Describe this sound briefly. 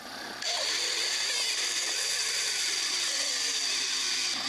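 Failed Seagate 1 TB 7200 RPM hard drive running with its cover off at full speed: a loud, high, rattling whir from the spinning platters and heads.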